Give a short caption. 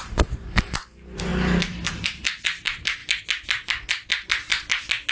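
A barber's hands tapping rapidly on a man's head during a head massage: a few scattered slaps first.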